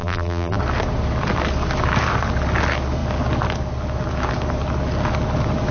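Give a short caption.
Boat engine running steadily with a low hum, under scattered irregular clicks and knocks.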